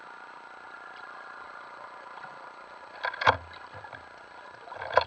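Steady engine-and-propeller hum of a distant boat heard underwater. Two sharp knocks come about three seconds in and again about a second and a half later.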